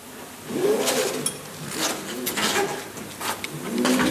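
Knocks and clicks of footsteps and strap hooks on the aluminium wheelchair ramp of a converted Volkswagen Caddy as the front restraint straps are drawn out of their retractors, just released by their electric lock. A low tone that rises and falls sounds about a second in.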